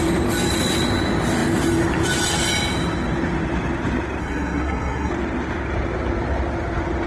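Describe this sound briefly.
Class 97/3 diesel locomotive, a rebuilt Class 37 with an English Electric V12 engine, running away from the listener, its engine note fading steadily.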